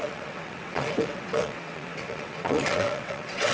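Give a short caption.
Sharp slaps and claps echoing in a large arena hall.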